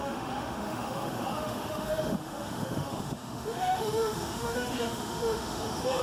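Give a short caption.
Indistinct voices of workers talking over a steady bed of outdoor site and traffic noise.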